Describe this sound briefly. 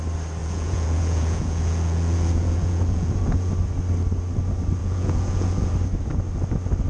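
Small outboard motor driving an inflatable boat at speed: a steady low drone with wind and water spray noise.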